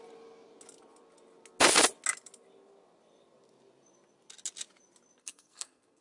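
Small brass parts handled by hand: one sharp metal clink about one and a half seconds in, then a few faint light clicks later on, as a brass shaft is slipped into a broached square hole in a brass dial and drawn out again.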